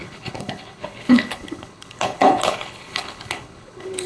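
Sticky clicks and squelches of freshly made green slime being pulled and squeezed between a child's fingers, irregular and short, loudest a little after two seconds in.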